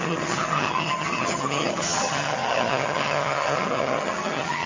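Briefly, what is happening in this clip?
Two drift cars in a tandem run, their engines revving up and down hard while the tyres squeal and skid continuously, loud throughout.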